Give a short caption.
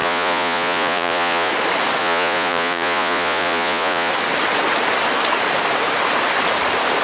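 Shallow mountain stream rushing steadily over rocks and a small cascade.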